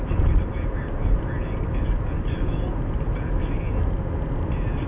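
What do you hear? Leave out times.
Car pulling away from a stop and accelerating, heard from inside the cabin.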